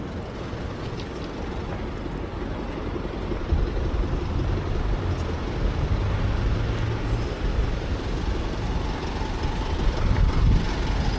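Low rumble of passing vehicles in city traffic, getting louder about three and a half seconds in and swelling again near the end.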